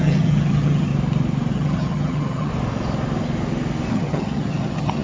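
Airbus A320 jet engines at take-off power during the take-off roll: a steady, heavy rumble that fades as the aircraft pulls away down the runway.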